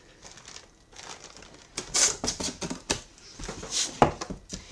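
Cardboard meal-kit box being opened and rummaged through: soft scraping of the cardboard flaps, then louder rustling and crinkling of paper and packaging. Several sharp taps and knocks come through the rustling, the loudest about three-quarters of the way in.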